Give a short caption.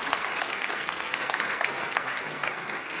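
Audience applause: many hands clapping steadily.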